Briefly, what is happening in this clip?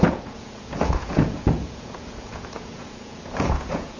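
Pointe shoes knocking on a hardwood floor: four short clusters of dull thumps from the hard toe boxes as the feet step and rise onto pointe.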